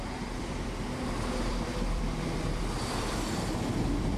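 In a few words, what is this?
train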